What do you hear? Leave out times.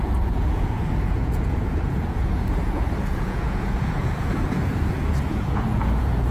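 Steady low rumble of city road traffic.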